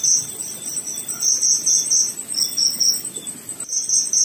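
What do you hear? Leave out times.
Crickets chirping.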